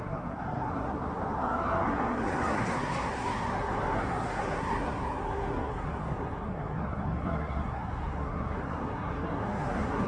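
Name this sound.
jet airliner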